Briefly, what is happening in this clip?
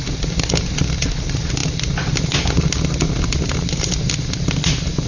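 Wood fire crackling in a fireplace: irregular sharp pops and snaps, a few much louder than the rest, over a low steady rumble.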